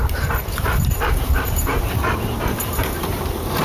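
Yellow Labrador retriever panting in quick, even breaths, about four a second.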